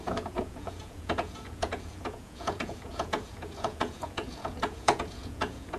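Jaguar 592 portable sewing machine's mechanism turned slowly by hand while its rotary bobbin hook is oiled, giving irregular light clicks, a few a second.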